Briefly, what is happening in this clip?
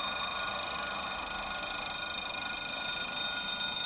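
Level-crossing warning bells ringing steadily while the barriers lower.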